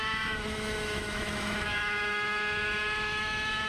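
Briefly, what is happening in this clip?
Van Veen 50 two-stroke racing motorcycle engine at high revs, heard on board, pulling hard with the pitch climbing steadily and dipping briefly at four upshifts.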